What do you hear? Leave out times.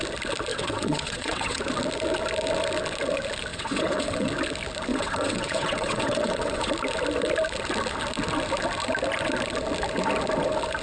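Underwater ambience picked up by a submerged camera: water moving against the housing under a dense, steady crackle of tiny clicks.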